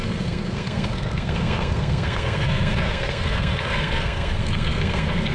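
Wind buffeting a handlebar-mounted action camera's microphone as a bicycle rolls along a dirt road, with the tyres crackling over gravel.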